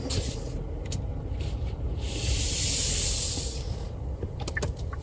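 Road noise inside a moving car: a steady low rumble, with a hissing whoosh from about two to four seconds in as an oncoming car passes.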